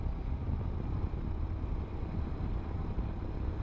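Royal Enfield Himalayan's single-cylinder engine running steadily at road speed, heard mixed with a steady low wind rumble on the microphone.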